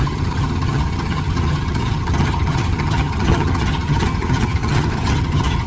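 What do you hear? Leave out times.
Diesel tractor engine running steadily as it pulls a loaded trolley stuck in mud: a continuous low drone with a fast, even clatter over it.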